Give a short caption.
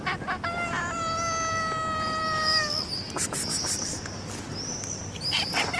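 Long-haired stray cat meowing.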